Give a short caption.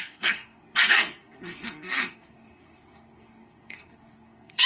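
Puppy barking in short, high yaps, in four bunches with pauses between, while it squirms on its back.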